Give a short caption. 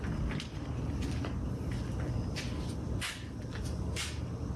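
Pickup truck engine idling steadily, with scattered short clicks and knocks over it.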